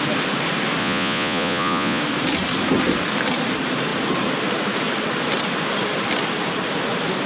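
Insects in a steady high-pitched drone that does not break, with a few faint ticks.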